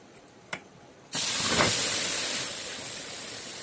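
A hot metal bikang mould is set down on a water-soaked cloth, and the wet cloth hisses sharply as the water flashes to steam. The hiss starts suddenly a little over a second in and slowly fades, after a light click. The steam is cooling the mould so the cakes can be taken out.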